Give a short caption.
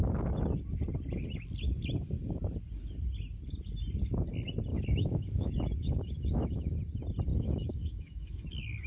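Outdoor ambience of insects keeping up a steady high trill, with birds chirping here and there.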